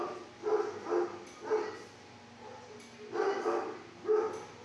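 Dogs barking in a shelter kennel: about seven short barks, four in the first two seconds, then a pause, then three more a little past the middle.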